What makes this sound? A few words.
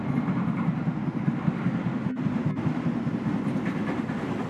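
subway train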